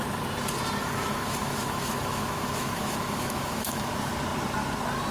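Steady low hum of distant traffic, with a few light ticks and one sharper click about three and a half seconds in.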